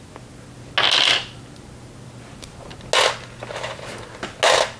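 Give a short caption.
Plastic Technic-style construction pieces from a knockoff LEGO set being handled and fitted together: scattered sharp clicks and snaps.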